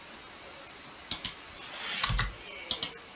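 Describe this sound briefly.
Computer mouse clicking.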